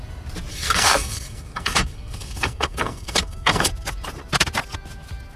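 Handling noises: a short scrape about half a second in, then a string of sharp clicks and taps, the loudest about one and a half seconds in.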